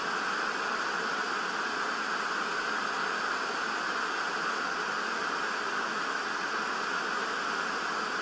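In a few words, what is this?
TV static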